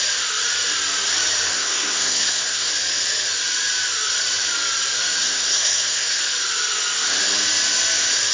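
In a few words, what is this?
quadcopter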